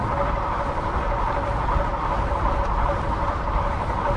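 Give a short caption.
Steady ride-along noise from a fixed-gear bicycle in motion: wind rumbling on the microphone and tyre and road noise, with a constant hum underneath.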